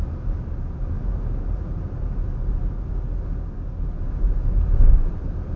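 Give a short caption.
A car in motion: a steady low rumble of road and engine noise that swells now and then, with a few faint clicks.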